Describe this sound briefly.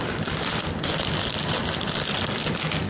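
Handling noise on the GoPro's microphone: steady crackling and rubbing with many small clicks as the camera and its mount are fiddled with by hand.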